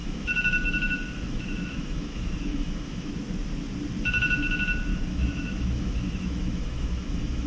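Phone alarm ringing: a short run of high beeps that fades away, repeated about every four seconds, three times here.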